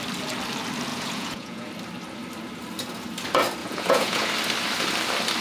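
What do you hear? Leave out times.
Crabs deep-frying in a commercial fryer: hot oil sizzling steadily, with occasional sharp metal clanks of the wire fry baskets and tongs.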